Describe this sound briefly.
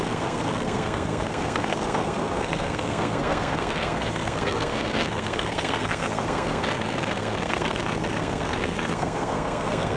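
49cc Huasheng CVT scooter's single-cylinder engine running steadily while riding, with wind buffeting the handlebar-mounted microphone.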